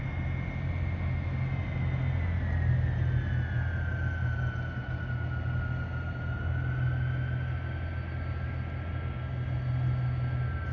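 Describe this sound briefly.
Boeing 747-300's four turbofan engines at taxi power: a steady low rumble under a high whine.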